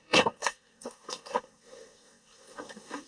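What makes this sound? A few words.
bamboo chopping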